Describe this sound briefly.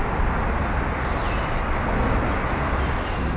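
Steady rumble of traffic on the bridge deck overhead, heard from below the bridge, with faint bird chirps now and then.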